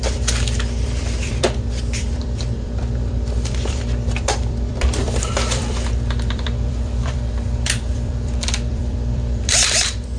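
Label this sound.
cordless drill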